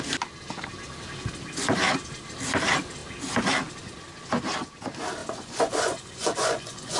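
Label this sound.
chopping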